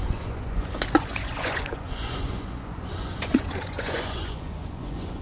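Balls of groundbait plopping into the river, two sharp splashes about two and a half seconds apart, over a steady low wind rumble on the microphone.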